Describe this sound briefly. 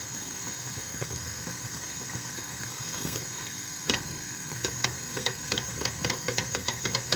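Wooden spoon stirring thick barley-flour porridge in a stainless steel pan, with many small clicks and scrapes of the spoon against the pan over a steady hiss.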